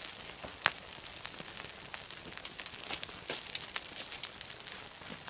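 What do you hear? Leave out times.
Small wood fires crackling on three Swedish fire torches (upright split log sections), with scattered sharp pops.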